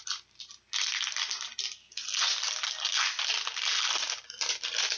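Plastic wrapper of a 2004 Bowman baseball card pack being torn open and crinkled by hand: a loud, irregular crackling starting about a second in and going on in several bursts.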